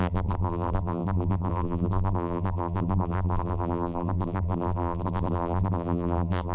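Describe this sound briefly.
Car driving on a wet road in the rain: a steady low road rumble with a faint steady hum, overlaid by scattered, irregular sharp ticks of raindrops striking the car.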